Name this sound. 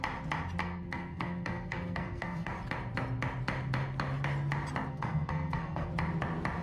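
cleaver chopping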